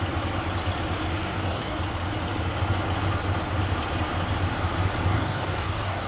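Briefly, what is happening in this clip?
Class 33 diesel locomotive 33063's Sulzer eight-cylinder engine working hard under power as it approaches and passes at the head of a double-headed train.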